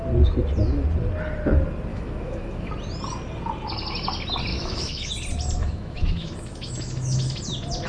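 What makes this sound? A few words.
bird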